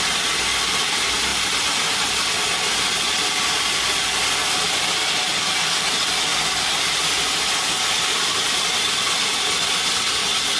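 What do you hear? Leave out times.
Electric corn-cracking mill (A180, 2.2 kW motor) running under load, a steady hissing rush of dried corn kernels being cracked between the grinding plates.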